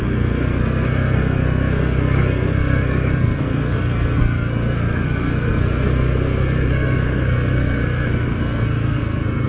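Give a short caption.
ATV engine running at steady cruising throttle on a dirt trail, with some rattle from the machine.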